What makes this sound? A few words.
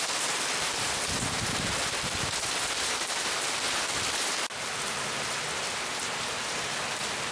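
rain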